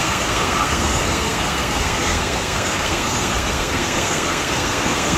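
Surf breaking and washing up a sandy beach, a steady rush.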